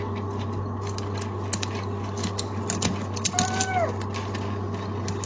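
Kitchen knife and gloved hands working a raw red snapper's head over the sink: irregular crackling clicks as gills and cartilage are cut and pulled, over a steady low hum. A short squeak that bends up and down comes about three and a half seconds in.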